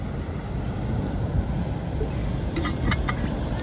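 Steady low rumble of wind buffeting the microphone on open water, with a few sharp clicks about three seconds in.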